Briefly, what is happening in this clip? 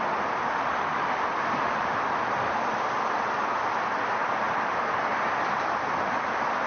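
Steady noise of heavy city street traffic, the tyres and engines of passing cars.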